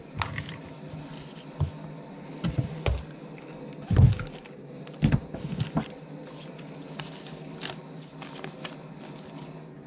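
Hands handling things on a table: scattered light knocks, taps and rustles from a cardboard box, cables and paper, with a louder thump about three and a half seconds in and another shortly after. A faint steady low hum runs underneath.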